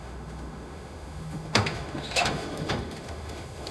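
Clicks and knocks of a front door being handled and opened, the first and loudest a little before halfway through, then several lighter ones.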